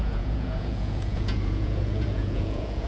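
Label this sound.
engine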